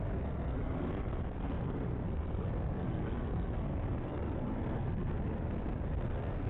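Steady rush of wind on the microphone of a motorcycle at highway speed, mixed with engine and tyre noise, unbroken and unchanging.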